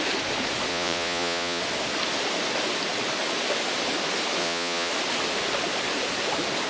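Shallow creek water running over a stony bed, a steady rushing hiss, with one short sharp click just after the start.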